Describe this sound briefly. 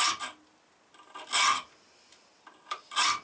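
Hand file rasping across the spine of a steel knife blank, cutting thumb-grip notches (jimping).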